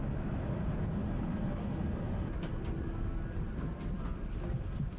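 Steady rumble and hiss of a parked airliner's ambient noise, its air systems running at the gate, with a few faint clicks.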